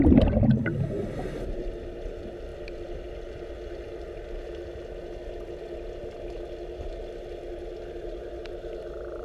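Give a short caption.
Underwater sound through a head-mounted GoPro.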